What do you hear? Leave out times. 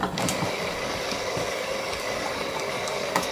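Small electric motor and gear train inside a Honeywell aircraft altitude indicator, driving the pointer and counter drums: a few light clicks.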